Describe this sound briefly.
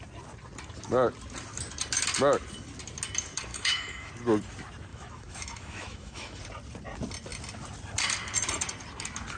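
XL American Bully dogs barking in short, scattered bursts from a kennel pen.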